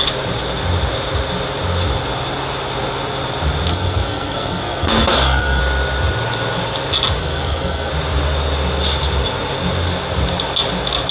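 Small steel bolts clicking and clinking as they are picked up off a metal workbench and set into a 68RFE transmission valve body, with two sharp clinks close together about four and a half seconds in. A steady low rumble runs underneath.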